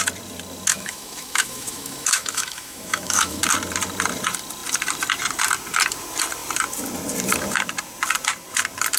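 Computer keyboard keys clacking irregularly as a sticky gel cleaner is pressed and dabbed over them, pushing the keys down.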